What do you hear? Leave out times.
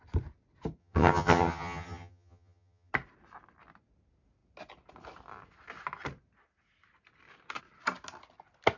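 Unboxing a phone case: a cardboard box and a clear plastic tray being slid, flexed and handled, in irregular bursts of rustling, scraping and sharp clicks.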